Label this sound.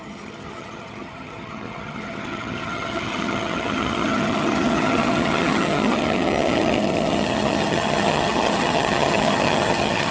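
freight train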